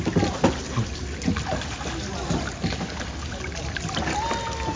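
A small wooden boat moving through floodwater: water splashing and lapping around it, with irregular small knocks on the hull.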